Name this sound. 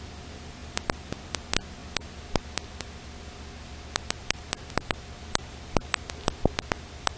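film crackle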